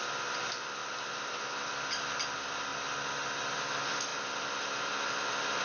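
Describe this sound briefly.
Vertical milling machine running steadily with its spindle at about 3,200 rpm.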